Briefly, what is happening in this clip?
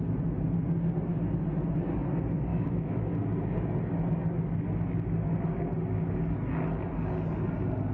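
Several helicopters flying low overhead: a loud, steady low drone of rotors and turbine engines with a fast pulsing beat.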